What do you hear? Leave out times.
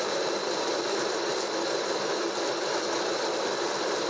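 Built-in conical burr grinder of a Capresso CoffeeTEAM GS coffee maker grinding whole coffee beans on its coarse setting: a steady mechanical grinding noise with a thin high whine running through it.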